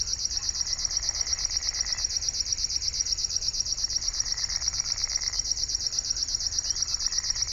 01:18 Berlin, Buch, Moorlinse - pond, wetland ambience
Deutschland, 4 June